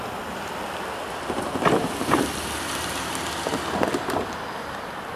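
Steady outdoor noise like wind or distant traffic, with two short clusters of knocks about two seconds and three and a half seconds in.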